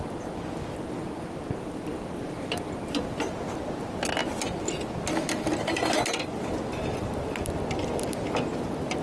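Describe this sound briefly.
Metal parts of a Dietz hurricane lantern clicking and clinking as it is handled.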